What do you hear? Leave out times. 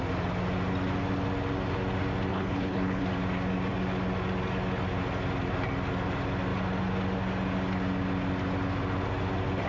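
Hustler Fastrak zero-turn mower with a 54-inch deck running steadily, its engine pitch wavering slightly, with the blades engaged and cutting grass.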